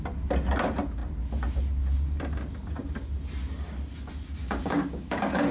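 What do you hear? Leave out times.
Plastic side cover of a Brother PR embroidery machine being handled and fitted back onto the machine.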